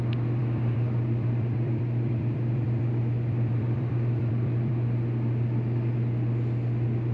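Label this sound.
mechanical hum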